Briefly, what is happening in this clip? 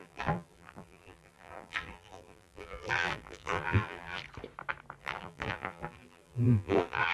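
Close-miked eating of instant noodles mixed with crunchy pilus flour balls.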